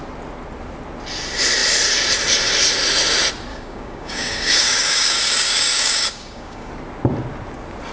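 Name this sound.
aerosol spray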